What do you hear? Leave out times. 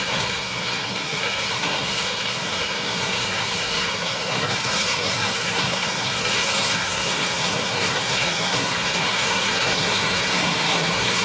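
Massey Ferguson 385 tractor's four-cylinder diesel engine running under load, with the clatter of its front-mounted reaper binder cutting wheat, growing steadily louder as the machine approaches.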